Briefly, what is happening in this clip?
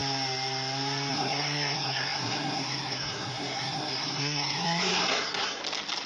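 Chainsaw running at a steady high speed.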